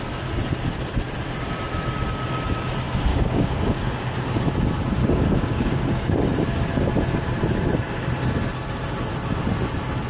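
Milling machine running with a steady high-pitched whine and low hum as its end mill cuts a keyway into a metal shaft; from about three and a half seconds in, uneven rough scraping pulses of the cutter biting the metal come through.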